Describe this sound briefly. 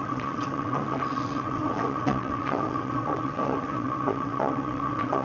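Steady room hum with a low drone and a higher whine.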